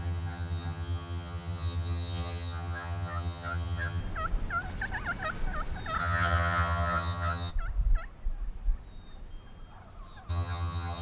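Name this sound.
wild turkey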